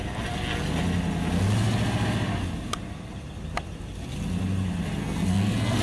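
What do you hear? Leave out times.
Land Rover four-wheel drive's engine revving up and down under load as it crawls through deep mud ruts, getting louder as it comes alongside, with tyre and mud noise.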